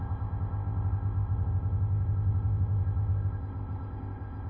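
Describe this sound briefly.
Steady hum of city traffic with a low drone underneath.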